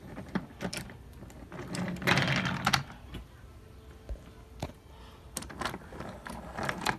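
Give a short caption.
Small toy train pushed by hand along wooden train track, clicking and rattling in irregular bursts with short pauses between.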